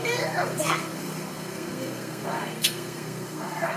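Children's voices and chatter in a room, loudest in the first second and again faintly near the end, over a steady low hum, with one sharp click a little before three seconds in.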